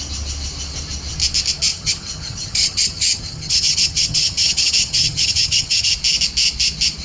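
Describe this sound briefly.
Cicadas singing in chorus, a dense high buzz.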